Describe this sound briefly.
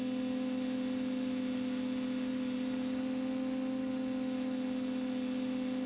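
TBS Discovery Pro quadcopter's electric motors and propellers humming steadily, heard from its onboard camera.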